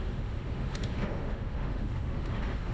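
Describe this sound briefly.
Steady wind rumble buffeting the microphone of a moving camera.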